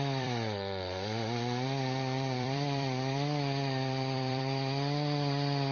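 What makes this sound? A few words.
chainsaw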